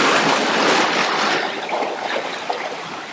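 Rushing, water-like noise, loudest at the start and fading away over the next few seconds.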